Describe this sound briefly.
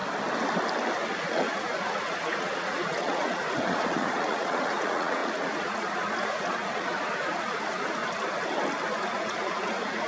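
Steady rush of flowing river water, an even hiss with no break.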